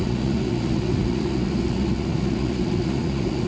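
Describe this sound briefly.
Steady low rumble inside the cabin of an Airbus A380 moving slowly on the ground.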